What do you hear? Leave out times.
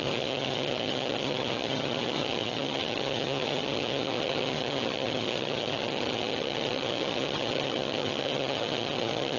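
Air Tractor 402B's Pratt & Whitney PT6A turboprop engine and propeller running steadily in flight, heard on board during the approach to land.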